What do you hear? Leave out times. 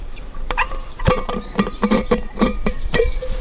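A green vacuum flask being opened and handled.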